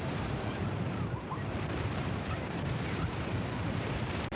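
Wind buffeting the camcorder microphone over the steady wash of breaking surf, with faint shouts of children in the distance.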